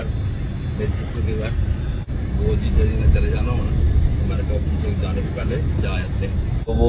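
Steady low rumble of a car's engine and road noise heard inside the moving car's cabin, with faint talk over it and a man's voice near the end. The sound drops out briefly twice, about two seconds in and again about six and a half seconds in.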